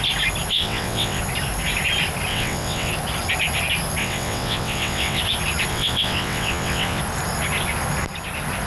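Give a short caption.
Wild songbirds chirping and chattering in quick, overlapping calls, over a steady high insect whine and a faint insect chirp repeating at an even pace.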